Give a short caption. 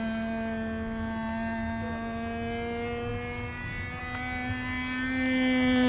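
Motor and propeller of a radio-controlled Messerschmitt Me 163 Komet model in flight, a steady droning tone.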